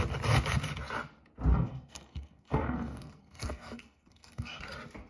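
Chef's knife slicing through a head of iceberg lettuce on a wooden chopping board: a crisp crunch with each stroke, with a light knock of the blade on the board, repeated about once a second.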